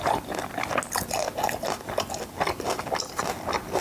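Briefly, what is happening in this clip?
Close-miked chewing and biting of gwamegi, chewy semi-dried fish strips: a continuous run of wet smacks and small clicks from the mouth.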